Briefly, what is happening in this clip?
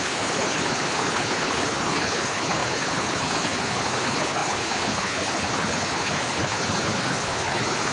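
A rocky mountain stream rushing over boulders and small cascades: a steady, unbroken rush of water.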